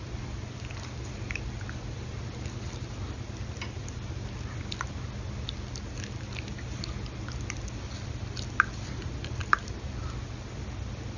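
Shiba Inu sucking and nibbling a person's finger: soft wet smacking and clicking from its mouth, with two sharper clicks near the end.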